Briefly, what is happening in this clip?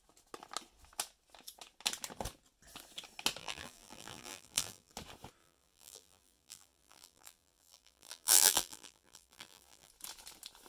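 A plastic mystery-pack pouch of sports cards being torn open and handled, giving irregular bursts of crinkling and tearing.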